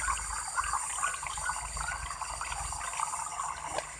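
Shallow swamp water splashing and trickling in small irregular sloshes as a mesh fish trap is lifted and a catfish handled over the water.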